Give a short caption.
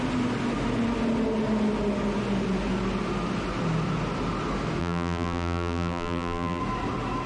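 Rubber-tyred metro train arriving at an underground platform.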